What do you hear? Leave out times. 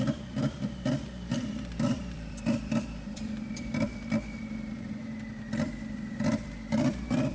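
Isuzu D-MAX 1.9 turbodiesel pickup engine running loud and revving, its note pulsing in quick uneven beats.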